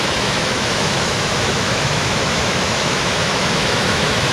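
Rain-swollen creek rushing steadily over a low spillway in white water, running high with floodwater from heavy rain the day before.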